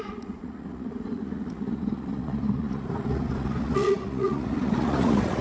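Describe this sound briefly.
Steam whistle of the Black Five steam locomotive.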